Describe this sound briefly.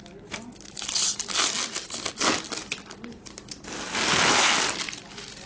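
Foil wrappers of Topps Chrome Platinum baseball card packs being torn open and crinkled by hand, in repeated bursts of crackling.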